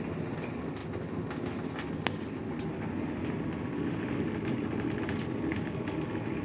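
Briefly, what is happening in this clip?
Bathtub spout running a thin stream of water into the tub: a steady soft splashing, with a few faint ticks.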